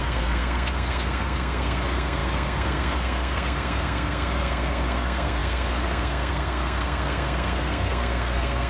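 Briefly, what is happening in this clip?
Combine harvester running steadily at close range, a loud, even engine-and-machinery drone with a deep rumble underneath.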